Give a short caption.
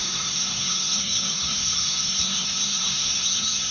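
Permanent-makeup tattoo pen running with a steady high-pitched buzz.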